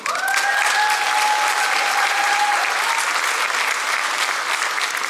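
Theatre audience applauding, thinning out near the end. A steady high tone is held over the clapping for about two and a half seconds near the start.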